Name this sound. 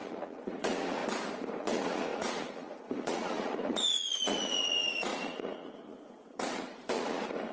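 fireworks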